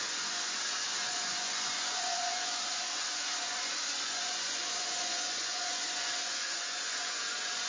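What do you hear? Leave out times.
Wagner 150 electric paint sprayer running without a break while spraying screen paint: a steady motor whine under a loud hiss of air and paint.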